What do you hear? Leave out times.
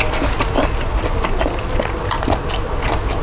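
Close-miked eating: a man chewing and biting curried fish-head meat and rice eaten by hand.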